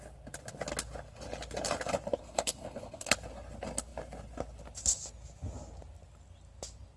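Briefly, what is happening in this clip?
Puppy rummaging in a gift bag and pulling at toy packaging: rustling and crinkling with many sharp crackles, heavier in bursts.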